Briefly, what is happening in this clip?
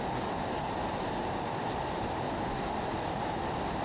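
Steady rush of water pouring through a river spillway, an even unbroken roar.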